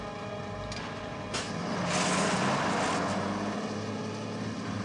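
Heavy truck on a film soundtrack: a steady engine drone, with a rush of engine and tyre noise that swells about two seconds in and fades away as the truck passes.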